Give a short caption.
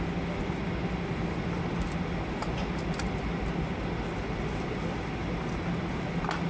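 Boeing 737 airliner cabin noise on the ground just after landing: a steady rushing hum with a constant low drone from the engines and the rolling aircraft, and a few faint clicks.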